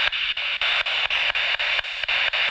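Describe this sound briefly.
Spirit box sweeping through radio stations.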